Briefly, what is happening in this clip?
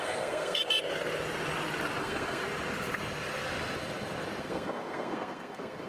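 CSX hi-rail Ford pickup truck rolling by on its rail wheels.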